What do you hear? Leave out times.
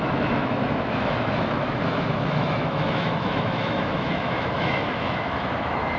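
Boeing 747's four jet engines on final approach, a loud, steady rush with a high whine laid over it.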